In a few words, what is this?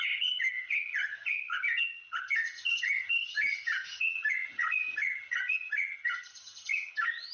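bulbul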